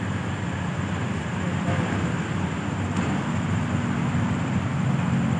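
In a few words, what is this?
ambient noise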